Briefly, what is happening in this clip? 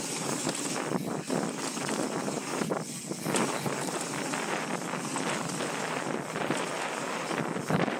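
Wind rushing over the microphone of a camera riding a mountain bike downhill, mixed with the noise of the bike rolling over the trail.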